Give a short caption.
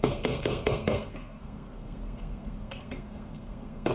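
A hand hammer strikes a square-bar steel trivet frame held on an anvil.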